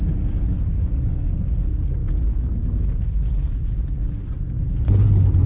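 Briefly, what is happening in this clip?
BMW E53 X5's engine heard from inside the cabin while sliding on snow: a steady low rumble with a faint note that rises and falls gently.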